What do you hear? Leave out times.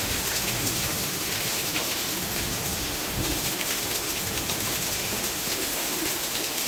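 Heavy rain falling steadily, a dense hiss of countless drops spattering on the wet ground.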